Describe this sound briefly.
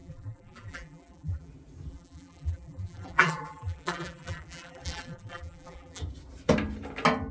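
Knocks, clanks and rattles from a front-loading washing machine's sheet-metal front panel and cabinet being handled during a door-gasket replacement.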